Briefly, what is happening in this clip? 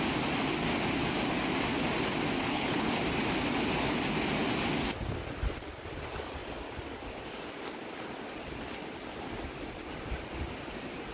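Steady rush of falling water from a mountain waterfall or creek.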